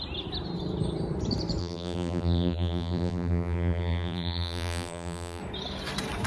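Small birds chirping and singing now and then over a low, uneven outdoor rumble.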